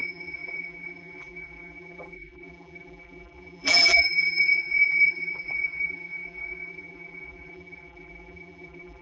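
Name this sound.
hand cymbals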